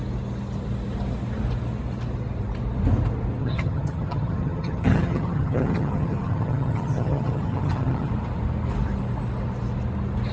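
Street traffic: a vehicle engine running steadily at low pitch, with a short louder rush about halfway through and another a second later.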